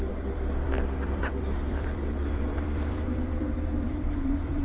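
Honda CB1300's inline-four engine running steadily while the motorcycle cruises, with wind noise on the microphone. The engine note eases down slightly about four seconds in.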